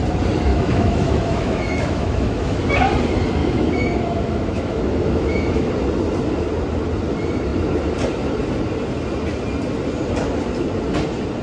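Keikyu electric train, a steel 1500-series set coupled to a 1000-series set, pulling out of the station and rolling past. A steady rumble of wheels on rail, with a faint motor tone that sinks slowly in pitch and scattered light clicks.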